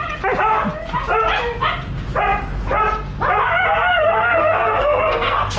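Several caged Siberian huskies barking and yipping in short pitched calls, one or two a second. About halfway through, several dogs call over each other for a second or two.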